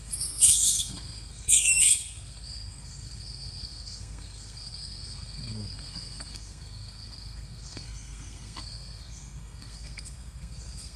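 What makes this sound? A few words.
monkey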